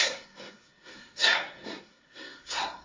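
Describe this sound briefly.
A person breathing hard with exertion.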